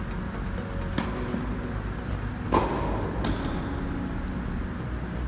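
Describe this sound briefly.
Tennis ball being struck by rackets and bouncing on an indoor hard court.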